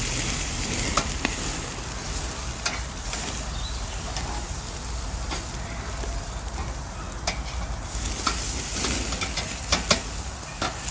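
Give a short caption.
Beef steak searing on the grate of a charcoal kettle grill, sizzling with scattered sharp crackles and pops.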